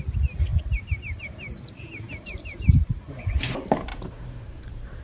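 A bird chirping in the background: a quick run of short, high, falling chirps over a low wind rumble. About three and a half seconds in, a brief rustling burst, after which the sound is much quieter.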